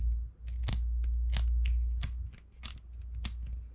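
3M Command Velcro picture-hanging strips being pulled apart by hand: a run of sharp crackling rips, about six of them, roughly one every two-thirds of a second. A low hum under them fades out about halfway through.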